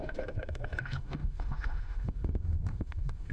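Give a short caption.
Water sloshing and splashing around a camera moving under and at the surface while a wire-mesh fish trap is hauled up, with a heavy low rumble and many sharp knocks and rattles.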